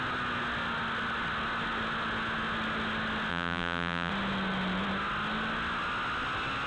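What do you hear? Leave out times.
Motorcycle engine running on the move under heavy wind noise on the onboard microphone.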